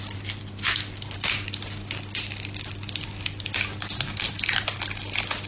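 Clear plastic wrapping crinkling and rustling in irregular crackles as it is pulled off a rolled diamond-painting canvas; the sharpest crackles come about half a second in and at the very end.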